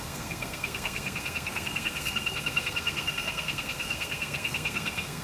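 An animal's high, even trill of rapid pulses, about ten a second, starting about half a second in and stopping shortly before the end.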